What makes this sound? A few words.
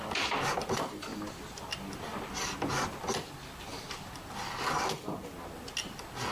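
acrylic scoring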